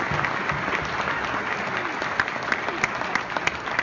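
Audience applauding, with many hands clapping together and single sharp claps standing out more toward the end.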